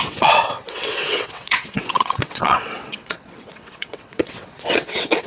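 Close-miked eating: wet chewing, sucking and lip-smacking noises broken by many sharp clicks at irregular moments.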